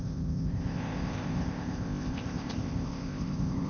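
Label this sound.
cricket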